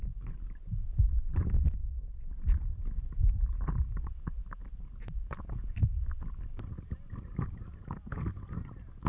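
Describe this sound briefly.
Water sloshing and gurgling against the nose of a stand-up paddleboard right at the microphone, as a loud, uneven low rumble full of small splashes.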